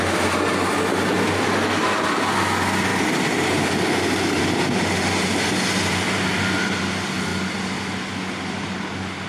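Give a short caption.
JR Central KiHa 11 series diesel railcars passing over a level crossing.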